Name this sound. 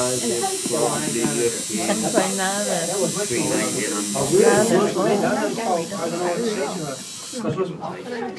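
tattoo machine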